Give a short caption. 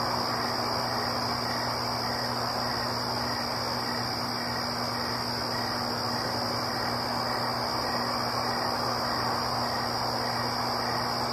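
Crickets trilling in an unbroken high, steady drone, over an even hiss and a faint low hum.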